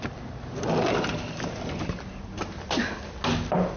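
Soft low call about a second in, then two sharp knocks near the end as a sliding patio door is handled on the way indoors.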